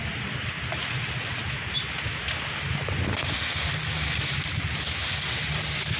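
Dry banana leaves rustling as a bunch of green bananas is broken free from the plant, with one sharp crack a little past halfway, over a low steady rumble.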